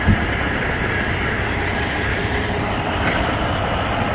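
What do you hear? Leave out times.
Road traffic on damp asphalt: vehicles pass by one at a time, each swelling up and fading away.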